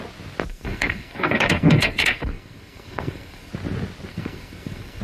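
A rifle and its wooden crate being handled: a run of sharp wood-and-metal clicks and knocks, thickest around two seconds in, then fainter.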